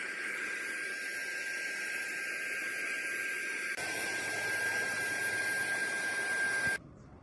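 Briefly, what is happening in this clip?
Compressed-air paint spray gun hissing steadily while spraying white paint onto sewing machine parts, with a thin steady whistle in the hiss.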